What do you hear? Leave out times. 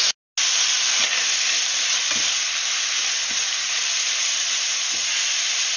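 Chicken pieces sizzling as they brown in a hot frying pan, stirred with a spatula that knocks against the pan a few times.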